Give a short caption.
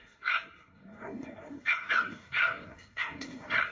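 Belgian Malinois puppy barking back in short, high-pitched yaps while adult dogs correct it, with growling between the barks. The barks come in quick bunches.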